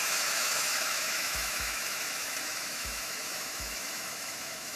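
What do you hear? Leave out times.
Water poured into a hot pot of fried chicken and pequi, hissing and sizzling as it hits the hot oil to start the broth. The steady hiss slowly fades.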